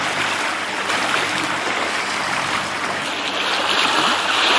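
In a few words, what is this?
wind and water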